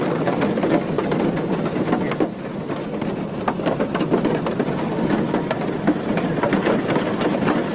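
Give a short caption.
Hail and rain pelting the airliner's fuselage and windows, heard from inside the cabin as a dense, steady clatter of impacts.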